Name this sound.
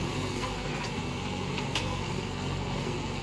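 backhoe loader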